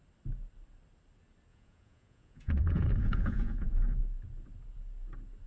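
A water balloon bursts on a wooden table with a sudden loud splash about two and a half seconds in, the water spattering and running off as the sound fades over the next few seconds. A brief knock comes about half a second in.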